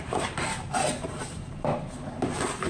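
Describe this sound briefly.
Paper manuals and leaflets rustling and crinkling as they are pulled out of a cardboard camera box, with the box flaps knocked and scraped now and then. The crinkles and taps come irregularly, with a few louder rustles.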